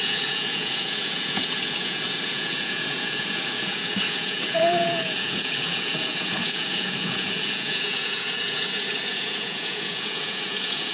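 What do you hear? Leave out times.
Tap water running steadily into a sink basin.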